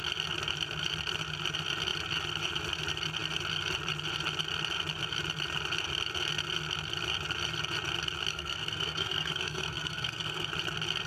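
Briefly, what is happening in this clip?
Flying fox zipline ride heard from the rider frame: a steady, loud rushing and rumbling of air and the trolley running along the cable, with no change in pitch or level.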